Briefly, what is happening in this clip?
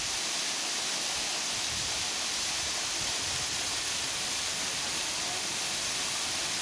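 Artificial waterfall pouring steadily, a continuous rushing of falling water.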